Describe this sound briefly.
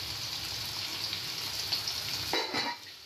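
Marinated chicken pieces sizzling as they shallow-fry in hot oil in a kadai.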